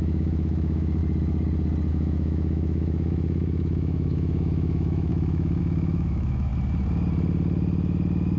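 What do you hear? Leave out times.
Harley-Davidson V-Rod Muscle's liquid-cooled V-twin running through Vance & Hines slip-on exhausts with the catalytic converters deleted, heard from on the bike while riding. The engine note holds steady for long stretches and dips and picks up again a few times as the throttle or gear changes.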